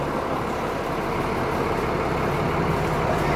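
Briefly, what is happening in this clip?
Alexander Dennis Enviro400 double-decker bus heard from inside the passenger saloon while driving in town traffic.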